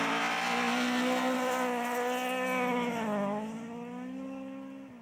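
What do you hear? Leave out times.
Rally cars driven hard on loose-surface stages, engines revving high and dropping back with gear changes and lifts.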